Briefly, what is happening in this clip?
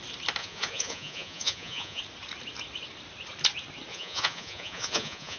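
Close-up eating sounds, wet chewing and lip-smacking heard as many short clicks scattered throughout, with chickens clucking in the background.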